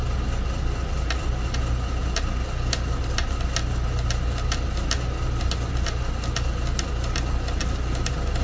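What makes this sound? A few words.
clicks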